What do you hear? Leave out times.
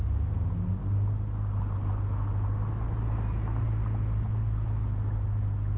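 Steady low rumble of a car cruising at parkway speed: tyre and engine noise heard from inside the cabin. Other traffic swells past a couple of times.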